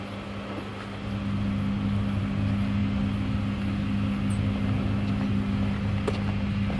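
A vehicle engine idling steadily, a low even hum that grows louder about a second in.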